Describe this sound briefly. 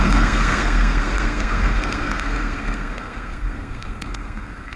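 Motorcycle riding along with its engine running and wind rushing over the microphone.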